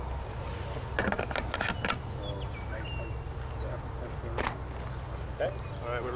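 Canon EOS 5D Mark III DSLR shutter firing: a quick run of about six sharp clicks starting a little over a second in, then one more single click past the middle, over a steady low rumble.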